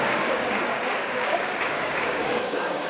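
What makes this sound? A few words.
applause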